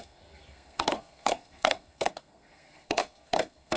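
A slow, uneven series of sharp hand claps, about eight in all with two short pauses: the traditional clapping greeting given to a chief.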